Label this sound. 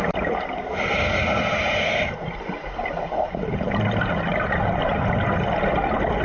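scuba bubbles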